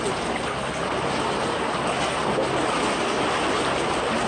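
Sea water washing against a breakwater: a swell of hiss that builds about two seconds in and eases off near the end.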